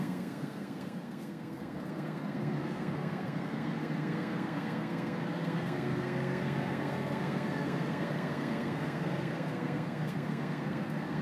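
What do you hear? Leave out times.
Volvo B10BLE bus's rear-mounted six-cylinder diesel engine running under way, heard inside the cabin near the back.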